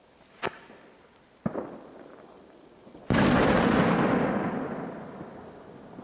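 A small titanium salute rocket (a Zink Kreiselblitz on a rocket motor) bursting in the air with a loud bang about three seconds in, which echoes and dies away over the next few seconds. Two sharp pops come before it, about a second apart.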